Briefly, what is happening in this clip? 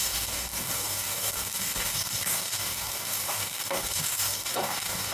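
Kidney beans sizzling in a frying pan while they are scooped out with a slotted spoon.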